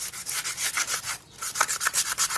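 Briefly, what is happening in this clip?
Sandpaper rubbed by hand in quick back-and-forth strokes over a PVC pipe, smoothing its surface.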